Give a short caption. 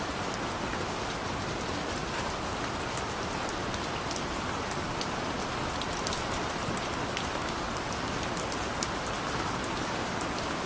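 Steady rain falling, with scattered sharp taps of individual drops.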